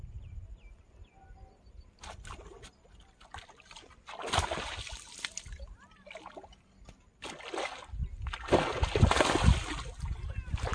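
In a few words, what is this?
fish splash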